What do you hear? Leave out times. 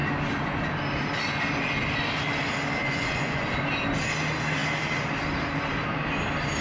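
Double-stack intermodal freight cars rolling past, steel wheels rumbling steadily on the rails.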